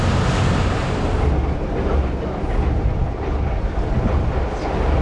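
Tour boat's engine running steadily under way, with wind rushing over the microphone; the hiss of the wind eases about one and a half seconds in.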